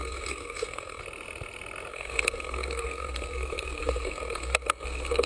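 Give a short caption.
Mountain bike rolling down a dirt and gravel trail, heard from a camera mounted on the bike: wind rumbling over the microphone, tyre noise on the loose surface, and the bike rattling with frequent sharp knocks over bumps.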